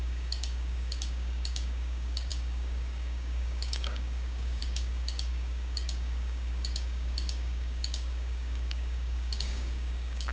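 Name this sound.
mouse click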